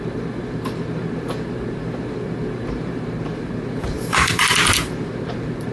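Computer keyboard keys clicking as a shortcut is typed: a single click just after the start, then a quick flurry of about six key presses near the end, ending in Command-U.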